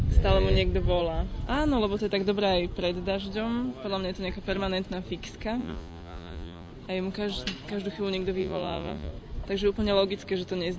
placetellers walk :: kamenne namestie
abstract:
i heard you like tesco... why? :: it's not that i love it, but in this city it is the place to which i have the closest relation... maybe i should be ashamed of that... i love to come to this place during walks at night... cause there are quite strange things happening... :: which strange things? :: you can meet very interesting people here... :: which is your most exciting experience at tesco? :: you don't wanna know... :: he stole! :: i didn' t steal anything, but in fact it was much more interesting... i didn't do anything bad... :: not any illegal activity? how boring... :: look, somebody wrote down a phone number here :: on kamenne square? in front of tesco? this must be of some service related to the prior department store... :: rather yes :: so, should we call there? :: okay, let's call... :: maybe it was dictated by somebody or it' s even a message left for someone... :: 290 658 :: you think thats a five?